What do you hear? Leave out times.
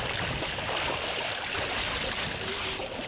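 African elephants wading in a waterhole: water sloshing, with irregular splashes throughout.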